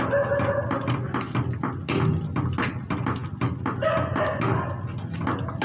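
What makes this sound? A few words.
spoon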